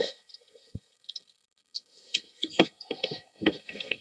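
Hand brace turning an auger bit into a wooden plank: faint, scattered clicks and crunches of the bit cutting into the wood, coming more often in the second half.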